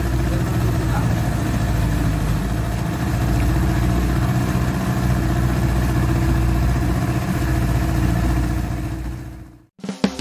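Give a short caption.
A small boat's engine running steadily, heard from on board while under way.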